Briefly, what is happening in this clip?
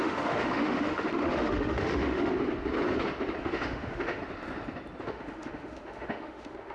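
JR West 287 series limited express electric train running through the station at speed.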